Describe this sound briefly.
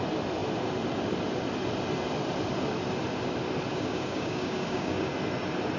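Boeing 737-400 airliner's CFM56 turbofan engines running at taxi power as the jet rolls close past.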